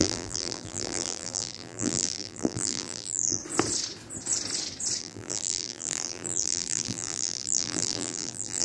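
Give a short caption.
Several songbirds singing in woodland: a dense, continuous chorus of high chirps and trills.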